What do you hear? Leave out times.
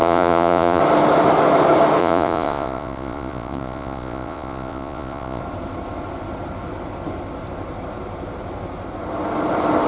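2М62У diesel locomotive's 14D40 two-stroke V12 diesel engine running steadily in its engine room, with a constant mechanical drone.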